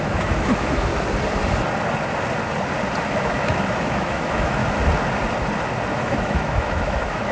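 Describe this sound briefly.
Steady rush of water and wind from a sailboat under way.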